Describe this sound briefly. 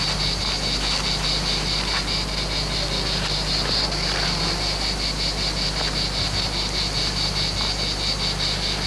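Insects chirping steadily in a rapid, high-pitched, evenly pulsed trill.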